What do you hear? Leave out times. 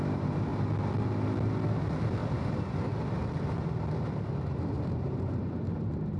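Chevrolet Corvette C7 Grand Sport's 6.2-litre V8 heard from inside the cabin at speed on track, over steady wind and tyre noise.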